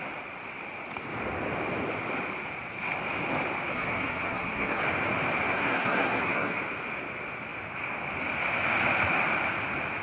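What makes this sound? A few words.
lake waves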